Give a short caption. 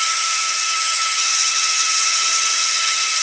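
Bandsaw cutting a metal plate: a steady high whine over a hiss.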